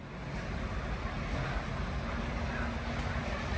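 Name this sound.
truck engine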